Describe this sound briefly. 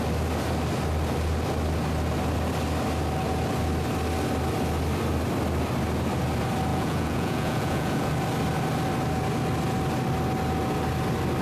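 Glass-bottom tour boat under way, its engines droning steadily under the rush of the propeller wash churning behind the stern. A thin, steady higher hum runs through it.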